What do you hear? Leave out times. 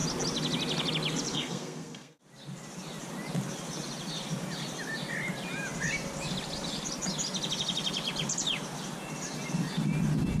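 Birds chirping and trilling in the trees over a steady outdoor background.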